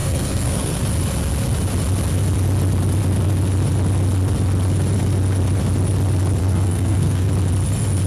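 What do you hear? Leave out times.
Cessna Caravan's single turboprop engine at takeoff power, heard from aboard.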